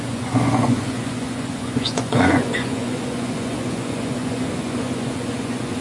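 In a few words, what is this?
voice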